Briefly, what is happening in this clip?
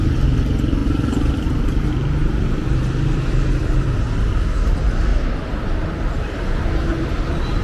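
City street ambience: steady traffic noise from cars driving along the boulevard, with a low engine hum throughout.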